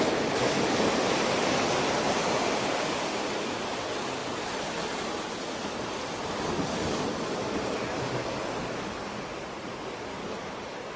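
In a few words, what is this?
ocean waves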